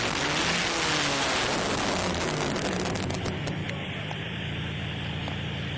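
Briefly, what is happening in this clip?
Motor vehicle noise.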